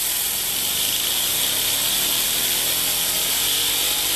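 Compressed air hissing steadily from an air blow gun nozzle onto a homemade Tesla turbine of thin stainless steel discs, with the spinning turbine's whirring hum growing clearer from about a second in as it spins up.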